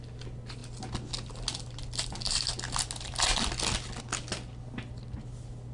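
The foil wrapper of a Legacy football card pack being torn open and crinkled: a run of crackles, loudest about three and a half seconds in, then quieter as the cards come out.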